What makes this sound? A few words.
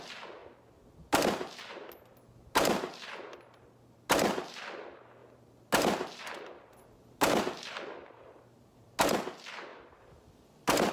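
rifle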